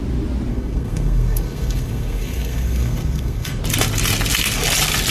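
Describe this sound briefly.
Hands handling and peeling rolls of washi tape.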